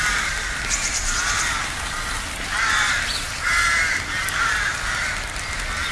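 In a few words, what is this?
bird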